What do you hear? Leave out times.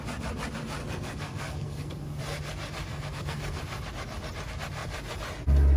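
A wash mitt scrubbing a soapy alloy wheel, with quick wet rubbing strokes.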